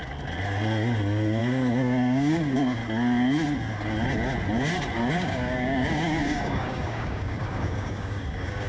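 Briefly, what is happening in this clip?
Two-stroke dirt bike engine being ridden hard, its pitch climbing and dropping over and over as the throttle is opened and closed.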